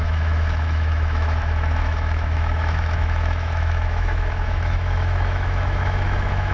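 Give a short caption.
Racing go-kart engine running at speed, heard onboard, its note holding fairly steady with small rises and dips in pitch.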